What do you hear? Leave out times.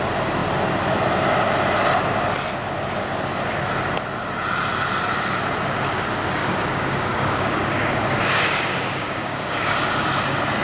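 Mack semi truck's diesel engine running steadily as the truck pulls a loaded flatbed trailer slowly through a turn.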